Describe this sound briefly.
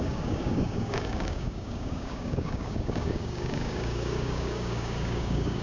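Wind buffeting the microphone on a moving Honda two-wheeler, over the low rumble of its engine and road noise.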